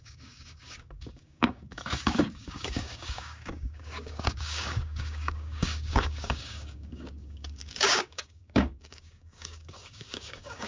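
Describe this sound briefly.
Packing tape pulled off the roll in rasping strips and torn, with scrapes, crinkles and clicks as a cardboard comic mailer is taped shut. A steady low hum runs underneath.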